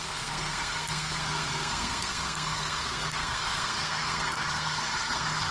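Nano-bubble aerator running: a steady hiss of air and water with a faint low hum underneath, and a few faint ticks, the sharpest near the end.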